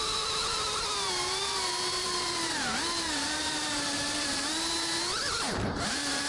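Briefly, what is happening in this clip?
FPV quadcopter's brushless motors and propellers whining loudly, heard from the onboard camera, the pitch rising and falling with the throttle.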